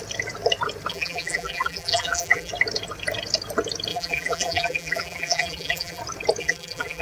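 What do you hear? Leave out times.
Aquarium water trickling and bubbling: a steady, dense run of small drips and pops.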